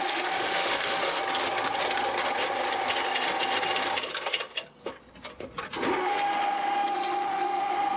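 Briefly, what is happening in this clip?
Twin-shaft shredder running, its electric drive giving a steady high whine as the toothed cutter shafts turn on network cable.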